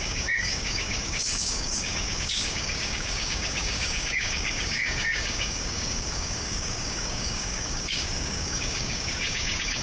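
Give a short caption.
Evening forest ambience.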